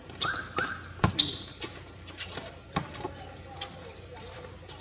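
Basketball bouncing on a hard outdoor court during play: a handful of irregular thuds, the loudest about a second in.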